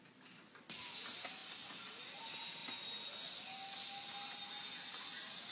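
A field recording of a jungle cicada chorus, cutting in abruptly about half a second in as a dense, steady, high-pitched buzz that is really obnoxious in loudness. Faint, drawn-out lower tones sit underneath.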